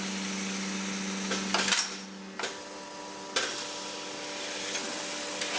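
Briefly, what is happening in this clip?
A Filotec CNC scoring machine for printed circuit boards running an automatic load-and-score cycle.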